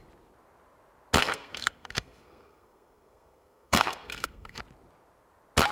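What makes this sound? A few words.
air rifle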